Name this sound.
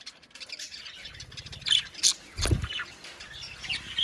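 budgerigar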